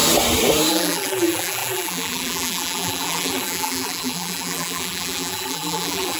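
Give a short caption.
Bissell PowerGroom bagless upright vacuum cleaner running on carpet while pushed back and forth, a steady rushing noise with a whine that rises and falls in pitch over and over.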